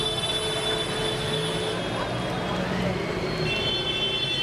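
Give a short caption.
Battered fritters sizzling in a kadai of hot oil, under busy street noise.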